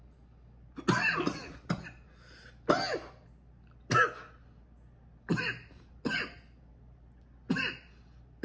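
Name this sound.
cough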